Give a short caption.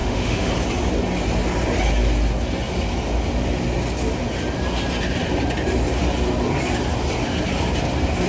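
An empty freight train's open-top gondola wagons rolling past close by: a steady rumble of steel wheels on the rails, with scattered clicks as the wheels cross the rail joints.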